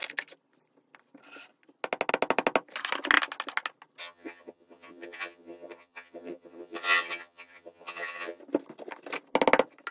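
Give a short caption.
Carpet freshener powder being scooped and spooned from a plastic tub into a plastic shaker jar: scrapes, and taps of the jar and a metal spoon against the plastic.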